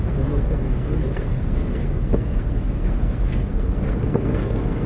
Berlin: Vermessungspunkt Maybachufer / Bürknerstraße - Klangvermessung Kreuzkölln ::: 29.12.2010 ::: 16:29